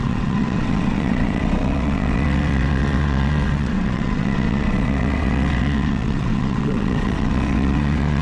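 ATV engine running at a steady, even pitch.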